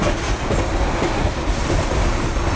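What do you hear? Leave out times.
Tank cars of a freight train rolling past close by: a steady rumble of steel wheels on rail.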